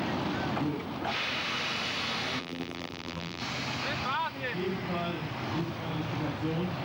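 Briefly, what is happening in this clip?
Diesel pulling tractor at full throttle under heavy load, pulling a weight sled down the track, with a loud, steady engine note.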